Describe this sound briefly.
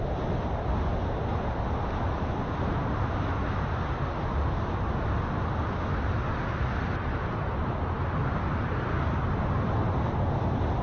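Mount Etna's lava fountain erupting during a paroxysm.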